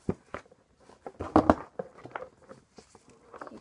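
Rustling and sharp clicks of a doll's cardboard box and foam packing being handled and pulled apart, with the loudest burst about one and a half seconds in.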